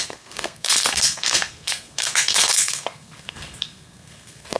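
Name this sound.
plastic bottle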